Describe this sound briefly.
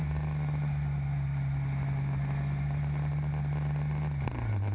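Suzuki RG500 two-stroke square-four engine heard from on board the bike.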